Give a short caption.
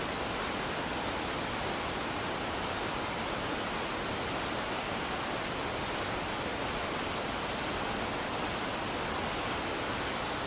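Waterfall: a steady, unbroken rush of falling water with no change in level.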